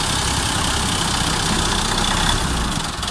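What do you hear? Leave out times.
Diesel engine of a FAP 4x4 logging truck running steadily while the truck works through mud on chained tyres, with three short hisses of compressed air along the way.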